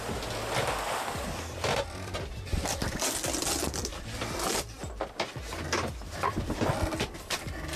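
Fabric rustling and scattered knocks and clicks as curtains and cloth covers are handled and taken down.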